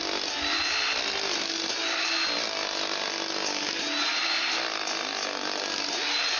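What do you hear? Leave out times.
Electric demolition hammer (GEKO 1050 W, 16.5 J) with a pointed chisel chiselling into reinforced concrete. It runs steadily.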